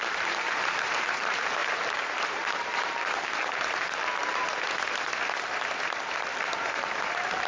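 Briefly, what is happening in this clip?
A large crowd applauding steadily, with a few faint voices heard through the clapping.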